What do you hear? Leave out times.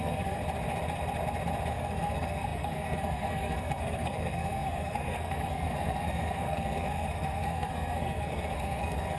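IMCA Hobby Stock race car engine idling steadily, heard from inside the car's cockpit.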